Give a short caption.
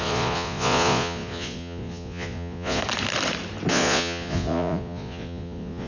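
Plastic Lego parts bags crinkling and rustling in irregular bursts as they are torn open and emptied, with small plastic bricks clicking and clattering onto a wooden table.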